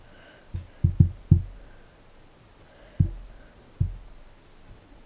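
Handling noise: a few soft, low thumps, three close together about a second in, then single ones at about three and four seconds.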